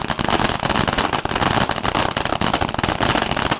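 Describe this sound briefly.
Ground fountain firework spraying sparks with a dense, fast crackle.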